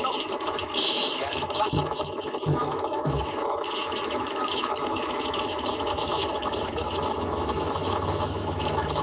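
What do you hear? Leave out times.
Indistinct voices over a steady, even drone.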